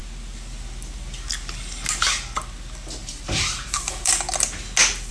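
A lip gloss tube and its applicator wand being handled: a few small, scattered clicks and taps, one sharper click about four and a half seconds in, over a steady low hum.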